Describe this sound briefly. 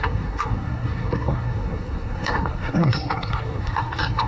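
Metal hand tools clinking and rattling in a car's engine bay: a socket set and ratchet being handled in scattered short clinks.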